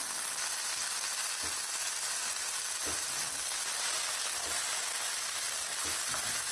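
Asparagus pieces sizzling in a hot nonstick frying pan with garlic, stir-frying, with a steady loud hiss. A wooden spatula stirring them knocks lightly against the pan every second or so.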